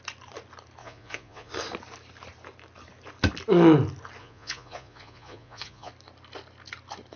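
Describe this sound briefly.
Close-miked chewing and crunching of raw green chilli and vegetables, with frequent sharp wet mouth clicks.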